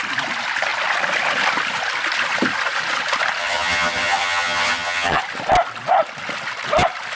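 Garden hose running under the water of a tub, a steady churning rush of water. About four and a half seconds in, a small dachshund-mix dog barks four times in quick succession.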